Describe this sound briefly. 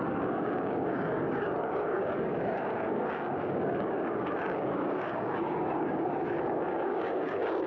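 Jet engine of an F-16 Fighting Falcon flying an airshow display overhead: a loud, steady jet roar that rises and falls slightly as the fighter banks and turns.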